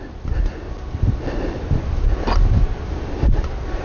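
Wheel hoe pushed along through soft garden soil, cutting a furrow: an uneven low rumble of the wheel and digging shank working through the dirt, with footsteps and a few soft knocks and scuffs.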